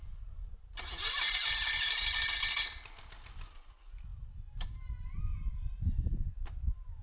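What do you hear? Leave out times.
Electric starter cranking an aircraft's air-cooled V-twin engine in two long bursts, with a few sharp clicks between them. The engine is being started and has not yet caught.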